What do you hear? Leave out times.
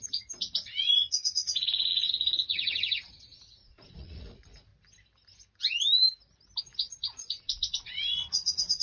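Goldfinches chirping while the nestlings are fed at the nest.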